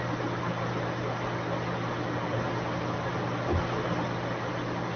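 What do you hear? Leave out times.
Steady low electrical hum with hiss, the background noise of an open microphone on a video call.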